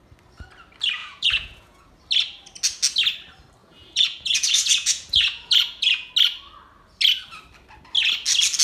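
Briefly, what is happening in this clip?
A flock of budgerigars chirping and chattering in short, high-pitched bursts that come in clusters.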